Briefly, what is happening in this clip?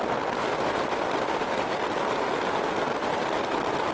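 Wind rushing and buffeting over the microphone of a camera on a moving motorcycle, mixed with the bike's engine and road noise.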